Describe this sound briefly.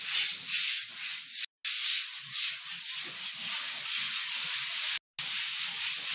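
Continuous rough, scratchy hissing noise, cut off abruptly for an instant several times.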